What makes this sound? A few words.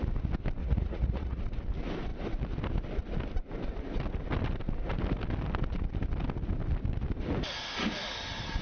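steam locomotive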